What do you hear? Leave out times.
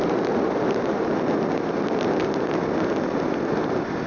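Honda VFR750 V4 sports tourer at speed, heard from a camera mounted on the bike: engine, tyre and wind rush on the microphone blend into a steady noisy rush.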